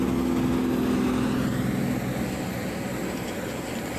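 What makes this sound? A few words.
blowtorch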